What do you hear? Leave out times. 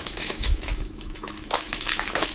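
Plastic shrink-wrap crinkling and crackling irregularly as it is peeled off a CD jewel case.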